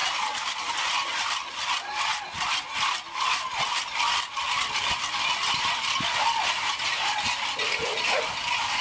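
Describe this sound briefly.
Cowbells tied at the waists of running carnival devils clanking and jangling in a dense, uneven clatter, with a few short ringing tones.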